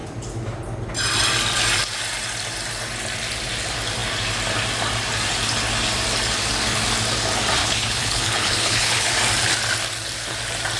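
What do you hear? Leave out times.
Chicken legs frying in hot oil in a small wok.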